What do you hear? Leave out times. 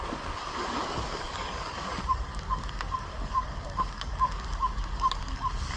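Small lake waves lapping and washing against shoreline rocks: a steady wash of water noise.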